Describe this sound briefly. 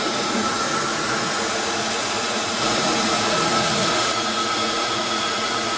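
xTool S1 40 W enclosed diode laser cutter running a cutting test in hardwood plywood: a steady rush of air from its air assist and extraction, with a steady high whine over it. A lower hum stops and starts several times as the laser head works through the test squares.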